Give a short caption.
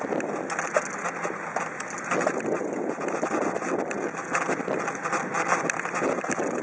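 Wind buffeting the microphone of a bicycle-mounted compact camera while riding, a steady rough rushing noise with many small clicks and rattles from the ride over the paved path.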